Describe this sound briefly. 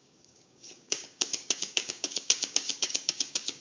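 A deck of Oracle Belline cards being shuffled and riffled in the hands, in four bursts of fast clicking.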